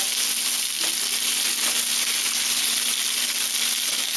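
Sliced zucchini and onion sizzling in hot oil in a stainless-steel pan over high heat, stirred with a wooden spoon. The sizzle is a steady hiss.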